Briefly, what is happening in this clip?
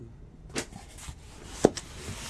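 Cardboard case and boxes of trading cards being opened and handled: scattered knocks and clicks.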